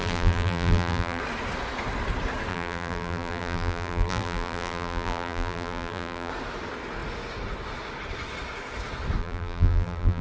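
Diesel-hauled heritage train running along the track, a steady noisy rumble that swells low near the start and again near the end.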